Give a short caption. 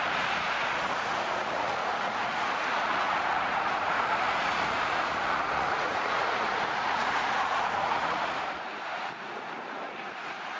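Motorway traffic.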